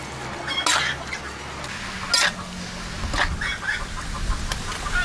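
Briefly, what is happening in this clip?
Metal spatula knocking and scraping against a large aluminium pan as stir-fried noodles are tossed.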